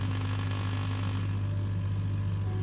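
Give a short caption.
AC TIG welding arc on aluminium, buzzing steadily: a strong low hum with a hiss above it. Its sound is the cue for holding the right gap between torch and workpiece.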